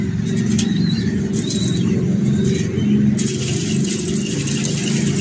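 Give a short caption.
A flock of pigeons cooing together in a dense, continuous low murmur.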